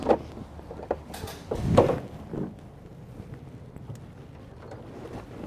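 A few short knocks and clicks from hands working on parts in a car's engine bay, the loudest about one and a half seconds in, followed by quieter fumbling.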